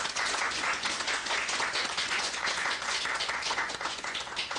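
A congregation applauding at the close of a sermon: dense, steady clapping from many hands that cuts off suddenly at the end.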